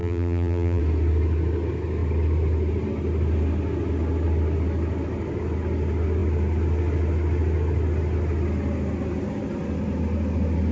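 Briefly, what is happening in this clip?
Boat engine running steadily with the boat under way, a constant low hum mixed with the rush of water along the hull.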